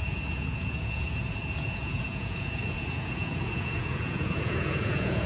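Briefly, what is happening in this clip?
Steady, high-pitched insect drone running without a break, over a low rumble.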